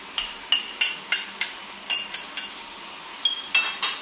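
Spatula striking and scraping a metal wok as brinjal and tomato pieces are stir-fried: a run of sharp clinks with a ringing tone, about two to three a second, bunching together near the end.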